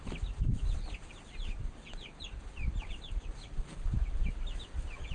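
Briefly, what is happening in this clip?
A flock of young chicks, about six to nine weeks old, peeping: many short, high cheeps overlapping throughout. Low thumps and bumps underneath.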